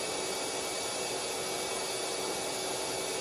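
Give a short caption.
Steady whir of an electric motor, with a few faint knocks.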